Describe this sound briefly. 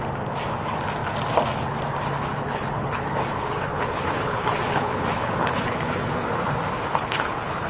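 A steady, noisy background with a faint hum.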